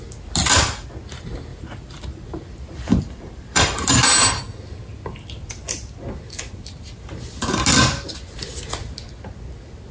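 Kitchen scissors snipping open a plastic frosting packet: a few short, separate snips and rustles a few seconds apart, the loudest about three and a half seconds in.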